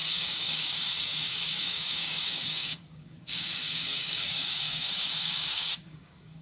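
Airbrush hissing as it sprays paint: one pass of about three seconds, a brief half-second release of the trigger, then a second pass of about two and a half seconds that stops near the end.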